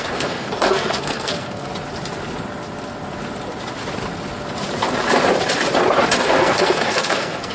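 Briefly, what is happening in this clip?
Cabin noise of a 2007 Subaru Forester driving on a rutted forest dirt track: a steady rumble of tyres and body, with several louder rough stretches as the car goes over bumps.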